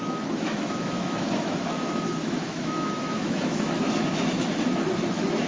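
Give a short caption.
Bulldozer back-up alarm beeping at a steady pace over the continuous noise of heavy machinery running on the beach.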